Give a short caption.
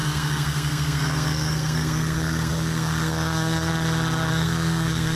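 Multirotor drone's electric motors and propellers humming steadily while hovering, heard close up from the camera mounted on the drone.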